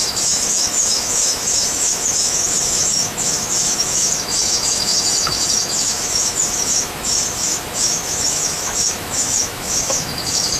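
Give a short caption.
High-pitched insect chirring.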